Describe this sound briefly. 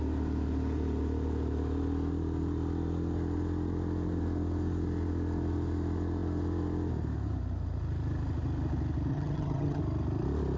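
2005 Honda TRX450R quad's single-cylinder four-stroke engine being ridden.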